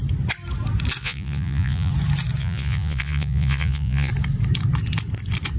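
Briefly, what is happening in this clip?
Aluminium foil lid being peeled off a plastic snack cup, crinkling in many short crackles, over a steady low rumble.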